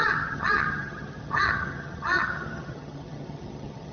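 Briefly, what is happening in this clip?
A crow cawing.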